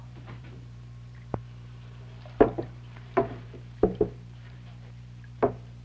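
About seven sharp splashes and knocks, starting about a second in, as an electric eel in a cloth sling on a pole is lowered into a glass aquarium tank. A steady low hum runs underneath.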